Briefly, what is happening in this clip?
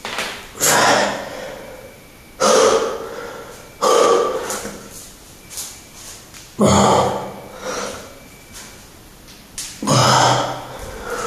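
Heavy breathing of a man doing push-ups, close to the microphone.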